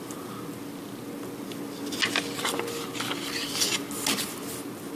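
Banknotes being handled on a table: two sharp crackles of the note about two and four seconds in, with light rustling of the notes between, over a steady low hum.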